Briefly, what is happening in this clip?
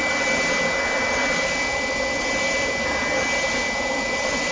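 Automatic FPC die-cutting machine running: a steady mechanical hum with a thin high whine.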